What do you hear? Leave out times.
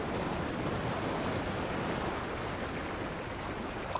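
Recorded ocean surf.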